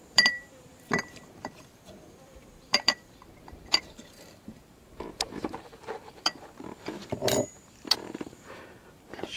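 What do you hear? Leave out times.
Irregular sharp clinks of glass jars and a metal spoon knocking against glass as cucumbers are packed into jars.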